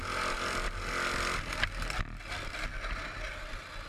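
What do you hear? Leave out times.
Baja Warrior mini bike's 225cc single-cylinder four-stroke engine, governor removed, running under riding load.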